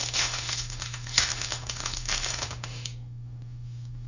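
Foil trading-card pack wrapper crinkling as it is sliced open and pulled apart, stopping about three seconds in.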